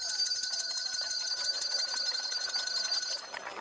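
A handbell rung rapidly by hand, with fast, even strokes of the clapper and a bright, ringing tone, for about three and a half seconds before it stops. It is the first bell announcing the opening of the school year.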